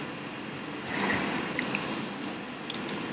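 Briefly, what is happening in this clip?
Computer keyboard being typed on: faint, irregular key clicks in short runs.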